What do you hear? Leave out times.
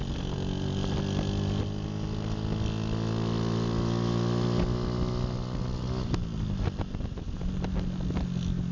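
Small motorcycle engine running while riding, heard from on board. Its pitch climbs and falls with the throttle.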